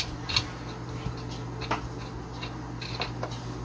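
Scattered light clicks and ticks of a spark plug being unscrewed by hand and lifted out of a small gas brush cutter engine, over a steady low hum.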